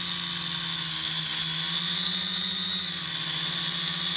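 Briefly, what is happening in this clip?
Electric motors and propellers of an HK Dead Cat FPV quadcopter whining steadily, heard from the onboard camera.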